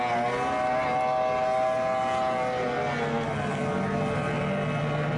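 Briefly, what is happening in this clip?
Several racing boat engines running at high revs, their pitches rising and falling and overlapping as the boats speed past and turn.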